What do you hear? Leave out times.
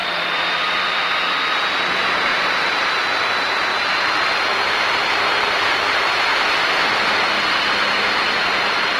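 Top RC GeeBee R3R model racer's motor and propeller in flight, heard from a camera on the airframe: a steady high whine over a broad rush of wind.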